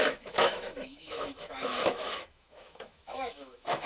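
Plastic fingerboard ramp and rail pieces being handled and set down on a wooden table: sharp clicks and knocks, the loudest two in the first second, with pieces scraping and rubbing against the wood between them.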